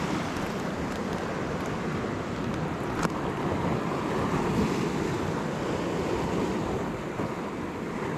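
Ocean surf washing against a coastal rock shelf, a steady rushing noise, with wind buffeting the microphone. A single short click about three seconds in.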